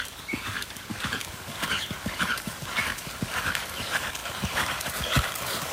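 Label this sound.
horse hooves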